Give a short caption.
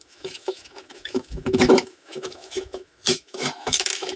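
Parts of a toy bulldozer being handled and fitted together by gloved hands: irregular clicks, knocks and scraping of plastic and metal pieces against each other and the work mat, with short pauses.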